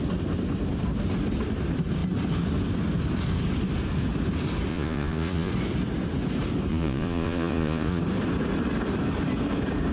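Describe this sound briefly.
Freight train of covered hoppers and tank cars rolling past at close range: a steady, loud rumble of steel wheels on rail with repeated clicks over the rail joints.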